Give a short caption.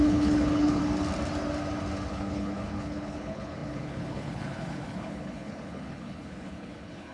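A class 162 electric locomotive pulls a passenger train slowly along the platform with a steady electrical hum.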